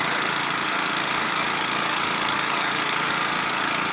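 Small engine of a hydraulic rescue-tool power unit running steadily, driving the extrication tool.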